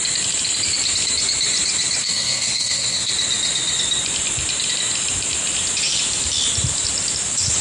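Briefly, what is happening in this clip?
Swiftlet calls: buzzy, twittering chirp trills that come and go in bursts, over a steady high insect drone.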